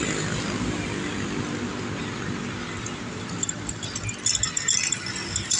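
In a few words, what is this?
climbing hardware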